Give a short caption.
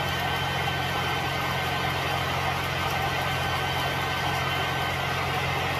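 Stick welding arc crackling steadily over the low drone of an engine-driven welder.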